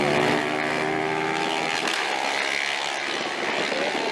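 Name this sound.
motorcycle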